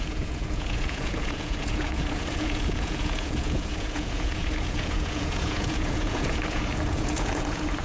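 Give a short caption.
Continuous crunching and crackle of travel over a loose gravel trail, full of small irregular clicks, with a faint steady hum underneath.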